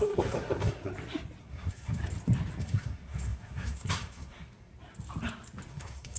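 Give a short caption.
Two dogs play-fighting on carpet: irregular scuffling of paws and bodies, with short dog vocalisations.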